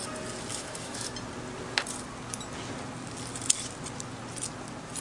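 Light clicks and clinks of metal tongs handling food over a steady background hum, with two sharper clicks about one and a half and three and a half seconds in.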